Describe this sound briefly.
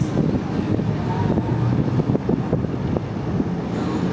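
Steady outdoor din of crowd voices and street traffic, with wind noise on the microphone.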